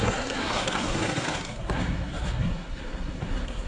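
Dog sled running over a packed snow trail: a steady scraping rush of the runners on snow with a low rumble, jolted by bumps near the start and again about two seconds in.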